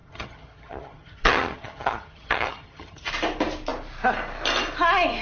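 Kitchen rummaging: a run of short knocks and rattles from cupboard doors, drawers and kitchenware, as in a search of the cupboards for something to eat. A brief voice comes in near the end.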